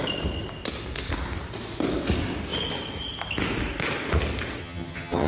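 Lábtoll-labda rally: a feathered shuttlecock kicked back and forth over a net, heard as a string of sharp kick impacts and footfalls on a sports-hall floor. Two brief high squeaks come about a third of a second in and again around three seconds in.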